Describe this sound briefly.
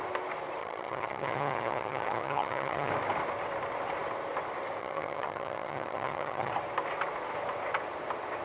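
VW T5 California van driving slowly on a rough unpaved dirt track: tyres on gravel with constant small rattles and knocks, and a faint steady engine tone underneath.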